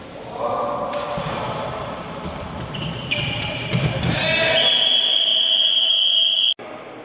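Floorball play on a sports-hall floor: thuds and high shoe squeaks as a player drives in and dives at the goal, with shouting voices. This is followed by a long, steady high-pitched tone lasting about two seconds that cuts off abruptly.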